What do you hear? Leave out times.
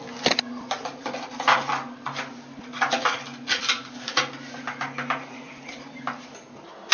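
Irregular sharp clicks and knocks of ceramic tiles and tiling tools being handled while setting wall tiles, over a steady low hum.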